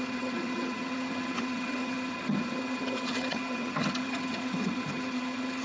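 Steady background hum, with a few light taps and rustles of trading cards and foil packs being handled on a tabletop, the clearest tap about two and a half seconds in.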